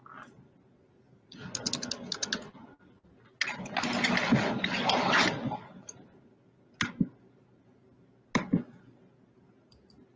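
Typing on a computer keyboard in short bursts of key clicks, with a longer run of fast typing in the middle and a couple of single key presses later on.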